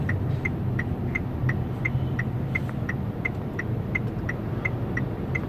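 Car turn-signal indicator clicking steadily, about three clicks a second, as the driver signals to change lanes. Under it is the low, steady hum of the engine and road noise inside the cabin.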